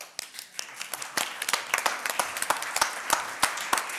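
Small audience applauding: many hands clapping, starting suddenly and building over the first couple of seconds.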